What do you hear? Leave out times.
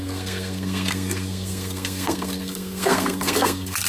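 Irregular plastic clicks and rattles as the washer pumps are worked loose with a screwdriver from a plastic windshield-washer fluid bottle, over a steady low hum.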